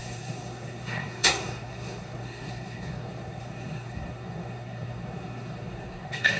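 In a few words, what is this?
props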